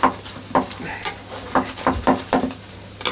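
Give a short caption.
Knife blade scraping and clicking against the inside wall of a metal farçon mould, a run of short, irregular scrapes, as it is worked around the edge to loosen the baked farçon.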